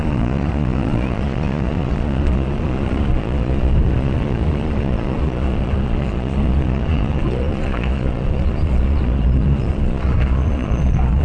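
Steady outdoor ambience: a continuous low rumble and hiss with no distinct events.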